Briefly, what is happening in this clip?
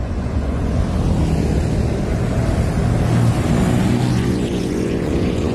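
Road traffic passing with wind on the microphone.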